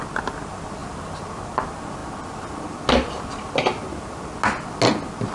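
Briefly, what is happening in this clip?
Plastic toy food pieces clicking and knocking as hands handle toy hamburgers and set them down on the table and a plastic plate: irregular, sharp light taps with quiet gaps between them.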